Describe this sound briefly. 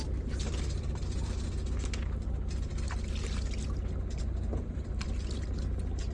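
Fishing boat's engine running steadily with a low, constant drone, with scattered light knocks and clicks over it.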